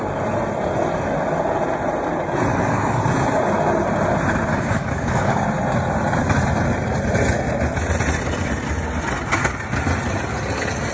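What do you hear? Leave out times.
Fiat Fullback pickup's diesel engine running under load as its Snoway plow blade pushes snow along the road.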